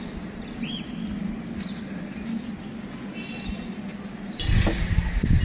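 Short bird chirps over a steady low hum. About four and a half seconds in, loud irregular low rumbling with sharp knocks comes in.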